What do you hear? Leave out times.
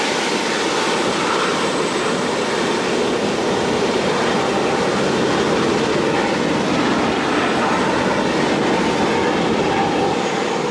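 Freight train of covered hoppers rolling away along the track, its rear distributed-power locomotive (CN SD70M-2) going by last: a steady, loud rumble and rush of steel wheels on rail.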